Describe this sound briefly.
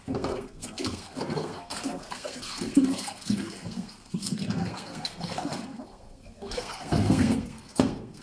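Water splashing and surging in a tank as a bait boat is pushed back and forth and held in it, the water churned to foam around the hull.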